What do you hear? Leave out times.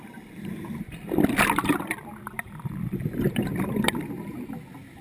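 Scuba divers' exhaled air bubbling out of their regulators, heard underwater.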